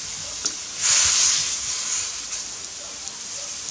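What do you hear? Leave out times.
Water boiling hard in a round-bottom wok over a gas burner, a steady hiss.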